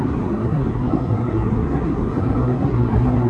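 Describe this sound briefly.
Cabin noise aboard a Boeing 737 MAX 8, heard from a seat beside the wing: the steady drone of its CFM LEAP-1B turbofan engine and rushing air.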